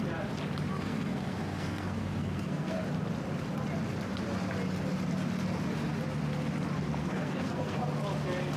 church bells between tiny streets